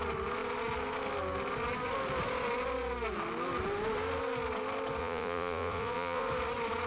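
Emax 250 racing quadcopter's four 2204 2300KV brushless motors and propellers whining in flight. The pitch wavers with throttle, dips sharply about three seconds in, and climbs back.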